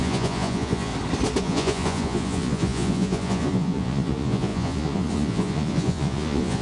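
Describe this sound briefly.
Indian Railways express passenger coaches running at speed, heard from the open coach doorway: a steady, loud low rumble of wheels on the track, with irregular clicks and clatter from the rail joints.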